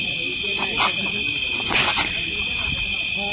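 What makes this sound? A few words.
cricket bat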